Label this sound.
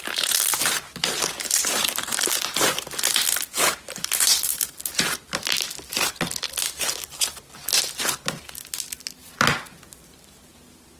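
slime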